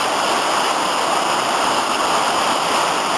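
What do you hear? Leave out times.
The Afon Artro in spate after heavy rain, white water rushing loudly and steadily over rocky falls.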